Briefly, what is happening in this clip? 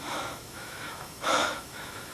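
A man breathing audibly through his mouth.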